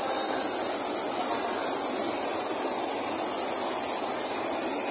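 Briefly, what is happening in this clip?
A swollen river rushing over rocks in white-water rapids: a steady, unbroken roar of water.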